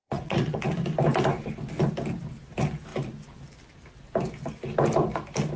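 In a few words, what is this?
electric toothbrush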